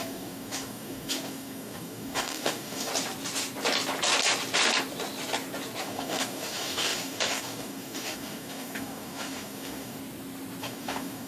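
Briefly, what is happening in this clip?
Scissors cutting paper: irregular spells of snipping and paper rustling with short pauses between, over a faint steady hum.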